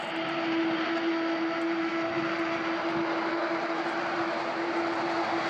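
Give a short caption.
Aircraft engines running at an airfield.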